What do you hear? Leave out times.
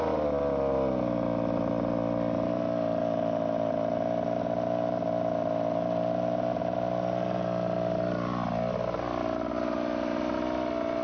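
Taylor RC 35cc two-stroke gas engine of a 1/5 scale RC car.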